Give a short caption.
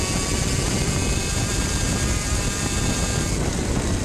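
Two-stroke racing kart engine at high revs, its pitch falling sharply under braking into corners and climbing again as the throttle opens, several times over.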